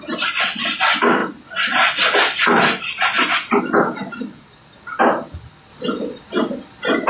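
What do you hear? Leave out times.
Wood being worked by hand.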